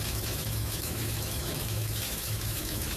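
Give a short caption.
Dosa batter sizzling steadily on a hot tawa as it crisps and browns, a soft even hiss.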